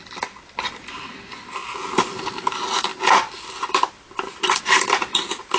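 Cardboard packaging being handled and opened by hand: scattered clicks, taps and scraping, with one louder click about three seconds in.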